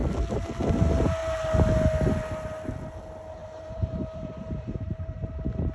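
Pro Boat Sonic Wake 36 RC speedboat running flat out: its brushless motor gives a steady high whine, loudest with a hiss of spray about one and a half seconds in as the boat passes closest, then fading as it runs away. Wind buffets the microphone throughout.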